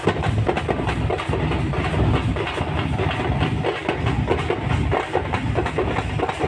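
A drum troupe of several stick-played drums, including large drums on stands and shoulder-slung drums, beating together in a fast, dense, unbroken rhythm.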